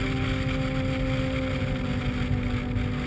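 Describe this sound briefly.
Motorcycle engine running at steady cruising revs, heard from on the bike, with a steady engine note over low wind and road rumble.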